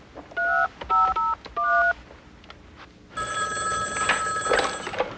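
A touch-tone telephone dialing a number: a quick run of about six two-tone beeps. About a second later a telephone bell rings once, for about two seconds.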